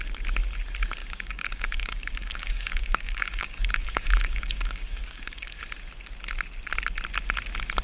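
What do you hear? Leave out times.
Snowboard sliding and scraping over snow on a descent, a steady crackly hiss with many small ticks, with wind rumbling on the microphone underneath.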